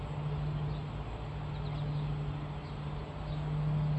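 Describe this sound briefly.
Outdoor ambience.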